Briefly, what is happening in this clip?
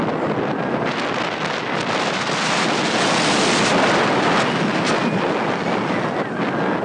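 Loud wind rushing over the microphone of a camera riding a steel roller coaster, swelling and easing in waves as the train's speed changes.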